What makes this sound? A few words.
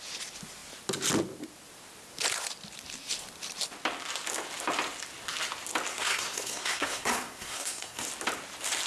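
corn cob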